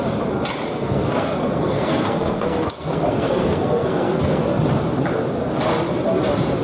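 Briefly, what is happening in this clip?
Sharp clacks and knocks of the ball and rods on a Bonzini foosball table during fast play, over a steady background of indistinct voices in a large hall.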